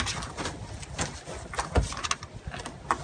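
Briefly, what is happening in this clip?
Irregular clicks, scrapes and rustles from a porcupine moving about in its plastic shelter on wood-shavings bedding, with a few sharper knocks, over a steady low hum.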